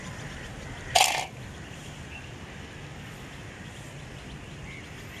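A short, loud rush of pigeon wingbeats about half a second in as domestic pigeons take off from a rooftop wall, over faint steady outdoor background noise with a few faint bird chirps later on.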